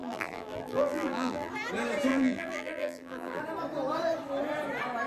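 Several people talking at once in a large hall: overlapping chatter with no single clear voice.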